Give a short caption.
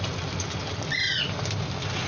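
Potato tikkis shallow-frying in hot oil: a steady sizzling hiss with fine crackles.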